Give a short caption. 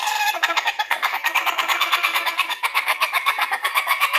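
Young galah calling continuously in rapid, rhythmic rasping pulses while being syringe-fed, the food-begging call of a baby galah.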